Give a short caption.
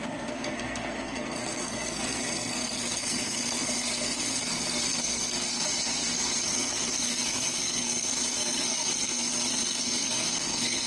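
Wood lathe running while a bowl gouge cuts into a spinning glued-up hardwood blank: continuous scraping cutting noise over the lathe motor's steady hum.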